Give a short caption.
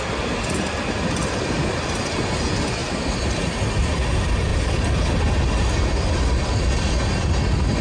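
Freight train cars rolling past close by: a steady rumble of steel wheels on rail that swells and eases as the cars go by.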